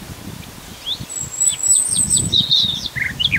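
A small songbird singing a quick series of high, downslurred notes, starting about half a second in and running nearly to the end, with a thin high whistled note above the first part. Wind rumbles on the microphone underneath.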